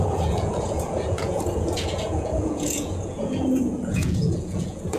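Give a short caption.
Original-stock Glasgow Subway train running through the tunnel and coming into a station, a steady low rumble of wheels on rail with scattered clicks and rattles from the car.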